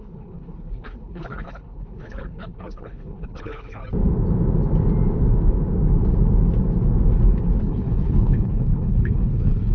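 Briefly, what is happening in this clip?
Road and tyre rumble inside the cabin of a Tesla electric car on the move.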